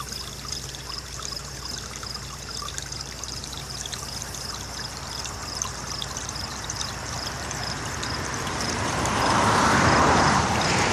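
Small spring-fed mountain creek trickling steadily, growing louder near the end, with a faint high pulsing a few times a second.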